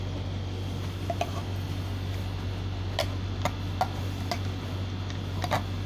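Sharp clicks and light knocks of a blue plastic inner container against a stainless steel lunch box as it is handled, starting about one and a half seconds in, with the loudest near the end. A steady low hum sits underneath.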